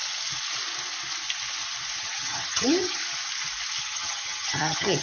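Sofrito of onion, green and red peppers and tomato frying in olive oil in a pan, a steady sizzle, as browned chicken thighs are laid into it with tongs.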